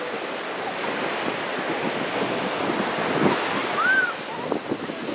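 Steady wash of ocean surf mixed with wind on the microphone, with a brief high call about three and a half seconds in.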